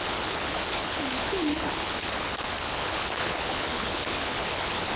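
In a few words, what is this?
ambience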